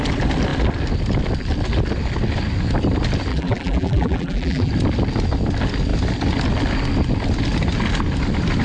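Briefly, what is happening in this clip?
Wind rushing over the microphone while a mountain bike descends at speed, with tyres rolling over the dirt trail and frequent small rattles and knocks as the bike runs over rough ground.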